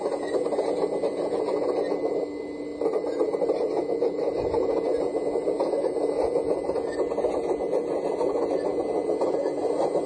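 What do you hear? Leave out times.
Radio-controlled Liebherr R970 SME model hydraulic excavator running while it digs: a steady mechanical hum with one held tone, its pump and drive working under load.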